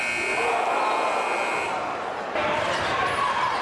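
Gymnasium game-clock buzzer sounding one steady, high-pitched tone that cuts off suddenly about two seconds in, signalling that the period's clock has run out to 0.0. Crowd noise runs underneath and returns louder near the end.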